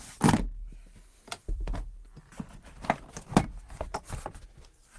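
Plastic trim snapping and clicking as a pickup's front kick panel is pried off: the push pin popping out and the panel's clips letting go of the A-pillar, with one sharp snap about half a second in and several lighter clicks and knocks after.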